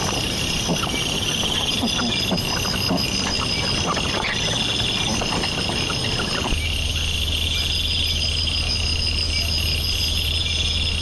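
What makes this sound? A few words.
insects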